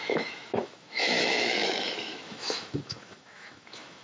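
A man's long breathy sigh, about a second long and fading out, after a couple of small mouth clicks.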